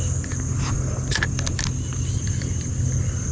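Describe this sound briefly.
Evening insects calling in a steady high-pitched drone, with short chirping trills coming and going, over a low steady hum.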